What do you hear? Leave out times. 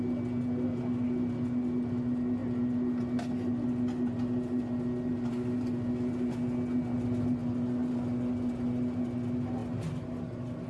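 Screw oil press running steadily under load as it presses oil cake, a constant mechanical hum with a steady tone.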